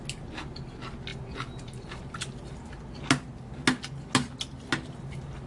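Metal spoon clinking and scraping against a ceramic plate as it stirs through saucy noodles, with a few sharp clinks in the second half, over a low steady hum.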